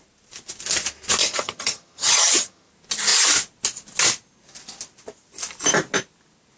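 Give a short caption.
Sheet of paper being cut with a cheap multitool's knife blade in a sharpness test: about a dozen short papery rasps with pauses between. The blade snags and tears more than it slices, which the owner takes to mean it still needs sharpening.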